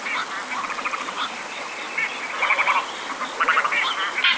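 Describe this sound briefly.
Black-crowned night herons calling.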